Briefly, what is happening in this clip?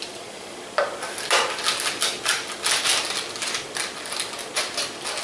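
Kitchen tongs clicking and scraping against an air fryer basket as jalapeno poppers are picked out.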